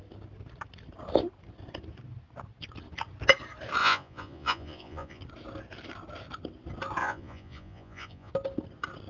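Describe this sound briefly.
Close-miked mouth sounds of a person eating chicken soto with chicken feet and glass noodles: wet chewing and biting with many small clicks, and a few louder bursts about a quarter and half way through.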